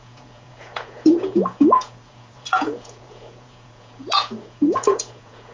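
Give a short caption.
Water sloshing and glugging inside a clear skull-shaped container as it is handled and tipped, in short irregular splashes and gulps with light clinks against its wall.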